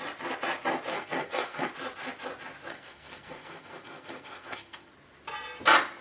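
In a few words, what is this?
bread knife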